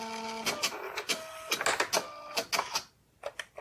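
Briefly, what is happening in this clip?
Canon Typestar 10-II thermal typewriter switched on with a click.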